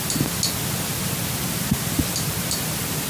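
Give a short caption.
Two Beyblade spinning tops clashing in a plastic stadium: faint, irregular clicks and clacks.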